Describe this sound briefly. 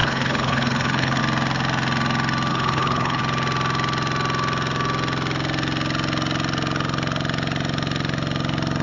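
Kubota ZT140 walking tractor's single-cylinder diesel engine running steadily under load as it pulls a trailer through mud.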